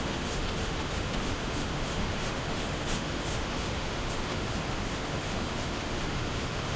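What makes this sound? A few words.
plastic rustling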